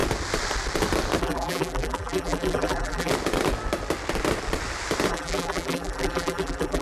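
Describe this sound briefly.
Aerial fireworks display going off in a dense, continuous barrage of rapid bangs and crackles, with a few brief lulls.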